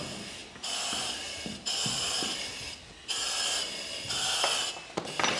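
Firefighters' breathing apparatus hissing through the face-mask regulators, a run of hissing breaths about a second long each with short gaps between them, and a few light knocks of gear.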